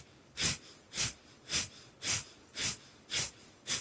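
Breath of fire: short, forceful exhales pumped out through the nose in a steady rhythm, a little under two a second, each a sharp sniff-like puff with quiet in between.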